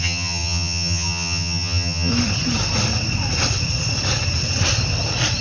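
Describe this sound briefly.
Insect chorus: a steady high-pitched buzz at two pitches.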